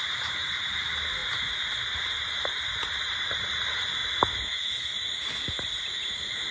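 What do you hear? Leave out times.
Steady high-pitched chorus of insects calling.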